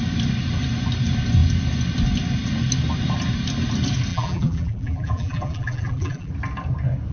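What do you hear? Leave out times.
Tap water running into a stainless-steel sink and splashing over a honing stone as it is rinsed and rubbed by hand, with small scattered ticks.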